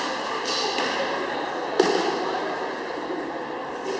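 Arrows thudding into straw target bosses, several sharp hits that echo around a sports hall, the loudest about one and a half seconds in, over the low murmur of the hall.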